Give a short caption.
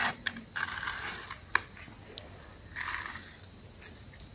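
Insects trilling steadily at a high pitch, with irregular crunching and rustling of gritty ground and plastic litter and a few sharp clicks.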